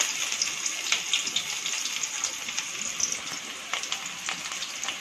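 Sliced onions frying in hot oil in a pot: a steady sizzle with many small crackles and pops.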